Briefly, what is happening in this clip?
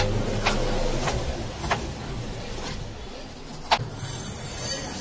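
A knife slicing a tomato on a wooden chopping board, its blade knocking on the board a few separate times.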